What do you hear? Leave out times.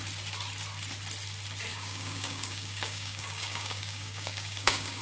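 Rice frying in hot oil in a pan, sizzling steadily, with a few sharp taps of a knife blade cracking eggshells.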